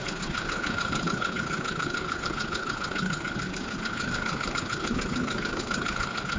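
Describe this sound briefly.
Kia Bongo III truck's diesel engine idling steadily.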